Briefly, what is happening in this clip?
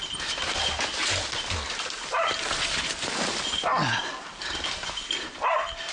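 Hunting hounds barking in irregular runs of short barks, baying a wounded wild boar.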